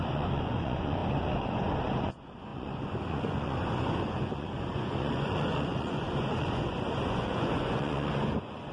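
Diesel semi-truck engine running close by, a steady low drone under heavy wind noise on the microphone. The sound drops off abruptly about two seconds in and again near the end, then carries on.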